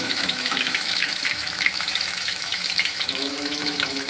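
Grape pakoras in gram-flour batter deep-frying in hot oil: a steady sizzle thick with small crackles and pops.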